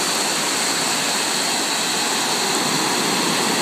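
Ocean surf washing onto a shallow beach: a steady, even rush of breaking waves.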